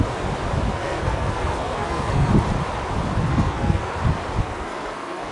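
Wind buffeting a handheld camera's microphone: a steady rushing hiss with irregular low rumbles that ease off near the end.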